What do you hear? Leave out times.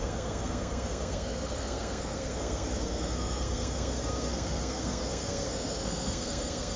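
A train standing at a station platform, its engines and equipment running with a steady low rumble and hum.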